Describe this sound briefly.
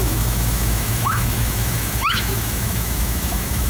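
Young children's short, high-pitched squeals as they run through a lawn sprinkler: a few brief rising cries scattered through.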